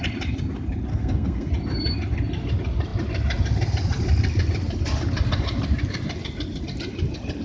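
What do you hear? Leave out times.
Alco WDG-3A diesel locomotive working as it pulls a freight train away: a steady low engine rumble with wagon rattle.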